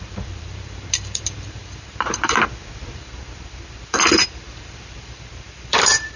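Small clicks and clinks of a pen being handled and worked apart by hand, in five or so short separate bursts, with a quick run of fine ticks about one and a half seconds in and the loudest clicks near the middle and end.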